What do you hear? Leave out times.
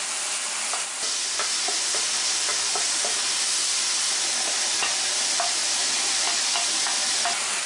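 Diced chicken thigh sizzling in hot oil in a nonstick frying pan, stirred with a wooden spatula that adds small scrapes and taps.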